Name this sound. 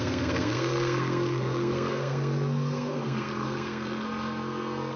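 drag racing vehicle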